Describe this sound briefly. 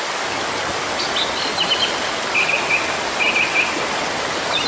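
Steady rain falling on foliage, a continuous even hiss.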